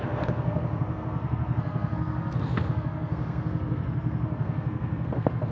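A motor vehicle's engine running steadily, with a fast, even low throb.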